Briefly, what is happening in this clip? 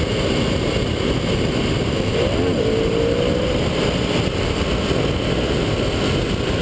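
Motorcycle riding at steady road speed: a constant rush of wind and tyre noise at the front wheel.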